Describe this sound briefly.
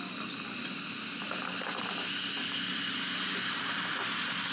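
Sparkling water fizzing in a freshly opened can close to the microphone.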